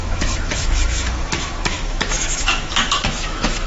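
A pen stylus scratching across a graphics tablet in many short, irregular drawing strokes, over a low steady hum.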